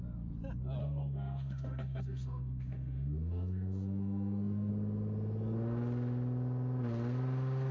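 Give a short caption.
Nissan 350Z's 3.5-litre V6 heard from inside the cabin while driving. The engine note wavers through a few shifts.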